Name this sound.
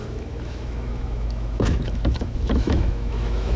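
knocking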